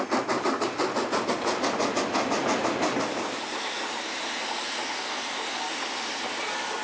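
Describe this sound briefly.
Steam locomotive working hard.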